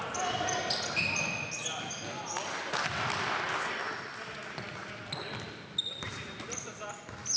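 Basketball game in a gym: sneakers squeaking on the hardwood court in many short, high squeaks, with a basketball being dribbled and players' voices echoing in the hall.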